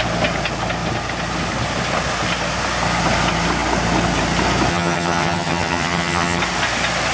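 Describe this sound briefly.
John Deere 650G crawler dozer's diesel engine running steadily as the machine drives along on its tracks.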